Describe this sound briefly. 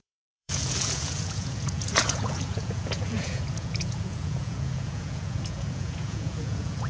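Water sloshing and splashing as a baby macaque paddles through a shallow muddy pool.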